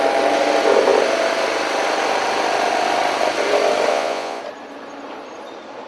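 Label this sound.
machine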